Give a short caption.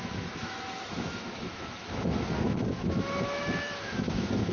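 A church bell rung from a tower, struck over and over in quick succession with its tone ringing on between strokes.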